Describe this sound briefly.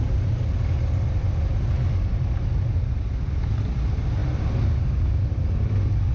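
Motorcycles of a large parade riding past: a steady, loud, low engine rumble, with a few individual engine notes rising and falling over it.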